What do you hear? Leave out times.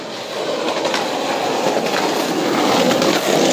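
Skateboard wheels rolling over concrete pavement, a steady rolling noise that grows louder as the board comes close.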